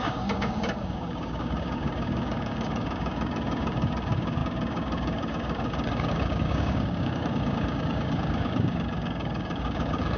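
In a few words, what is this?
tractor engine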